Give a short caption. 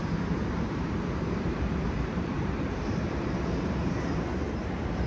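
Steady, low rumbling outdoor background noise with no distinct event.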